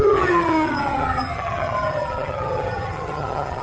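An emergency vehicle siren wailing: its tone rises just before, then falls in one long slow glide lasting about three and a half seconds, over steady low road noise.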